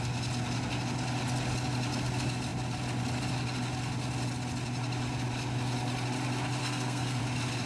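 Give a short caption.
Heavy engine running steadily at a constant speed, a low, even hum with no revving.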